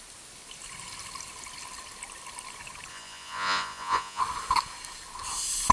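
Scuba diver breathing through a regulator, heard underwater: a few short gurgles of exhaled bubbles, then the hiss of an inhalation near the end. Two sharp clicks about five and a half seconds in are the loudest sound.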